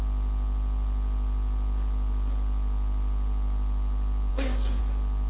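Steady electrical mains hum with a buzz of evenly spaced overtones. A brief faint voice is heard near the end.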